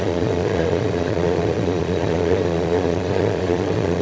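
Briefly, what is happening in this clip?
Wire whisk stirring thin cheese sauce in a stainless steel saucepan: continuous wet swishing with a few faint ticks of the whisk against the pan, over a steady low hum.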